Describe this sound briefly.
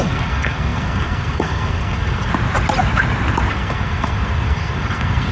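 Tennis ball being struck by racquets and bouncing on the court during a doubles rally: a string of sharp, short pops at irregular intervals.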